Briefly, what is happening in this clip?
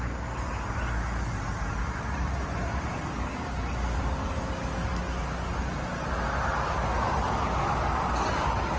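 Road traffic going by.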